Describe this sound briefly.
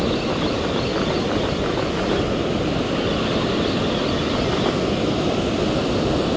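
Surf breaking on a sandy beach, a steady rushing wash, with wind buffeting the microphone.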